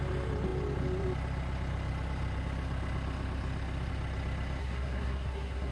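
Branson 7845C utility tractor's diesel engine idling steadily, with a thin steady whine above the engine note.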